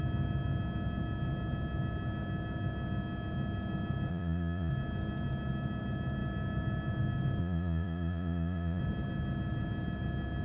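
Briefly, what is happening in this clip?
Steady drone of a helicopter's engine and rotor.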